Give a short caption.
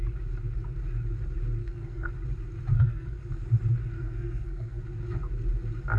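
Wind and water rushing past an Olson 25 sailboat sailing heeled through choppy water, a steady low rumble with scattered short knocks and splashes.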